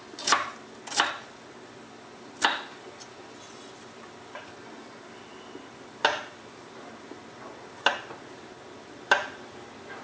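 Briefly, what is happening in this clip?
Kitchen knife cutting bell pepper and avocado on a wooden cutting board.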